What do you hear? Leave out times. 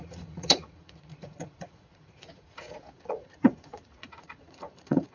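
Small rubber hose being worked by hand onto a plastic fitting: irregular rubbing, creaks and clicks as it is pushed and twisted into place.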